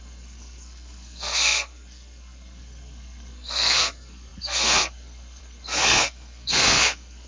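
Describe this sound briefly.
Barn owls giving harsh hissing screeches in a nest hollow.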